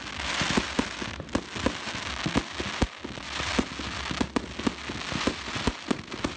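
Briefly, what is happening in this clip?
Daylight fireworks display: a rapid, continuous string of sharp bangs from shells bursting overhead.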